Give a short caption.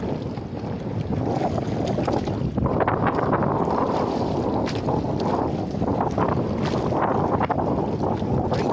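Steady rumbling wind noise buffeting the microphone on an open boat at sea, rising and falling in strength.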